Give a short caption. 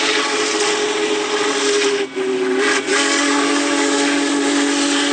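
Union Pacific Big Boy 4014's steam whistle blowing a long chord as the train passes.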